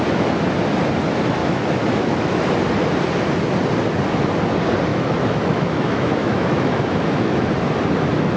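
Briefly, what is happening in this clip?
Ocean surf breaking and washing ashore as a steady, unbroken rush of water.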